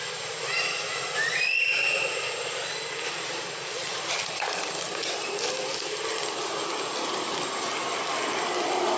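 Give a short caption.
Outdoor ambience with a few short, high-pitched macaque calls.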